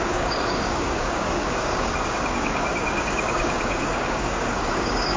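Steady rush of flowing river water, with a few short high chirps and, from about one and a half to three and a half seconds in, a fast high trill.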